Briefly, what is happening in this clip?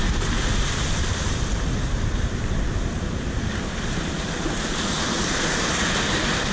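Ocean surf washing onto a sandy beach, with wind buffeting the microphone.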